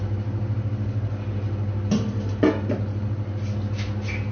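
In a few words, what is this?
cooking pot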